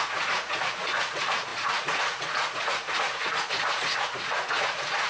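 Wooden spoon beating cake batter in a plastic mixing basin: a steady run of wet slapping and scraping strokes, about three a second.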